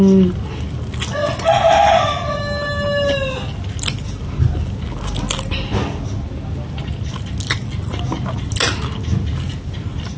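A rooster crows in the background, one drawn-out call of about two and a half seconds starting about a second in and falling in pitch at its end. Around it, a person eats instant noodles with a fork: a brief falling hum at the start, then chewing with scattered sharp clicks, the loudest a little before the end.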